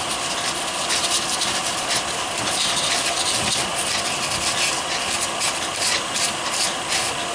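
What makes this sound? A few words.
hand rubbing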